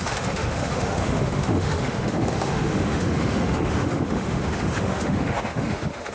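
Wind buffeting the microphone while an enduro mountain bike rides a rough dirt trail, with the tyres crunching and many short rattles and knocks from the bike over the ground.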